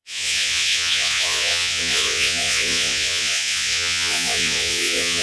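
Light rain falling: a steady hiss with scattered small drop ticks. Faint distant voices sit underneath.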